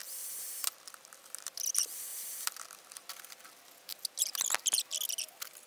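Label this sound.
heat gun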